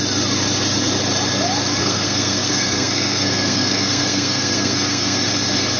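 Milling machine running, its end mill cutting steadily into an aluminium block: a constant motor hum under the noise of the cut.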